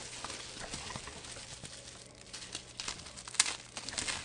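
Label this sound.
packaging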